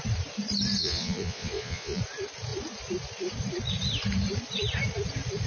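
Outdoor ambience at a lake: a low, gusty rumble of wind on the microphone, with faint short downward-sweeping bird chirps a few times, including a brief higher chatter about half a second in.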